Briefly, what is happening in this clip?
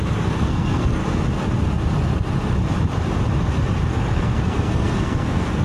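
Motorbike riding steadily along a road, its engine and road noise mixed with a steady low wind rumble on the microphone.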